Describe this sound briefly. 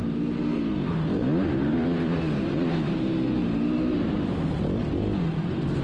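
Motocross bike engine revving hard, its pitch climbing and dropping over and over as the throttle is opened and shut.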